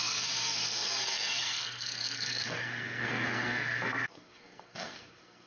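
Table saw ripping along the edge of a soft pallet-wood board. Its motor hum runs on steadily after the cut, then stops abruptly near the end.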